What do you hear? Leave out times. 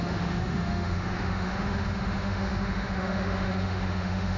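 XK X380 quadcopter's motors and propellers running steadily, heard close up through its own onboard camera, the whine wavering in pitch as it manoeuvres.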